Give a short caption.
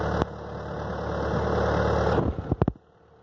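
Kubota M8540N narrow tractor's four-cylinder diesel engine running as the tractor drives along.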